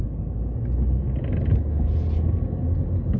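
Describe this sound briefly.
Inside a moving car: steady engine and tyre road noise.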